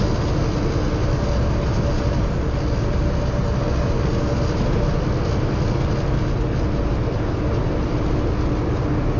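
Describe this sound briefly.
Paccar MX-13 diesel engine of a Kenworth T680 semi truck running steadily under way, heard from inside the cab with road noise.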